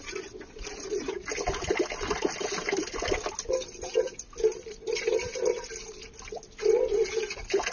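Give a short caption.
Water from a stone fountain's spout pouring into a kettle as it is filled, running steadily with a hollow pitched gurgle that shifts in pitch several times.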